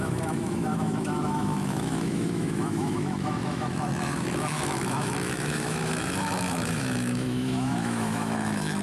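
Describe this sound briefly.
Motocross dirt bike engines racing around a dirt track, their pitch rising and falling as the riders work the throttle through the corners and jumps.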